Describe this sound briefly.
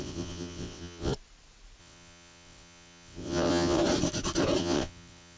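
Pen scratching and rubbing across a drawing surface.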